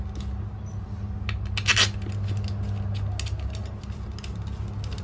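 Light metallic clicks and clinks as small brushcutter engine parts are handled and fitted together by hand, with one sharper clink about two seconds in. A steady low hum runs underneath.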